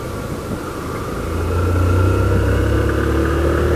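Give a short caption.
Honda CG 160 Fan motorcycle's single-cylinder four-stroke engine under way.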